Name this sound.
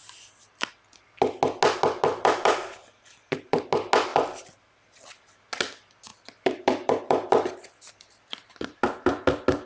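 trading cards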